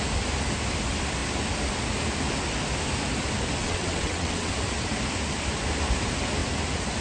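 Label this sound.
rushing noise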